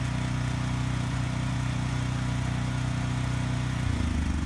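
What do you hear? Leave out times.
Briggs & Stratton single-cylinder engine of a portable generator running on propane: it comes up to speed just after being pull-started, runs at a steady speed.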